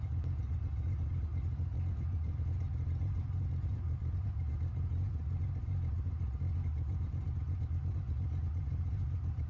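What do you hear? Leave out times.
Fox-body Ford 5.0 (302) V8 with an aftermarket cam idling through its full exhaust, with the cam's choppy lope.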